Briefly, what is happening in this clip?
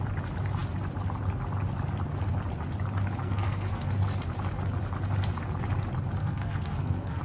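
Crab and prawn stew in coconut cream bubbling steadily in a pan on a gas stove, over a steady low hum.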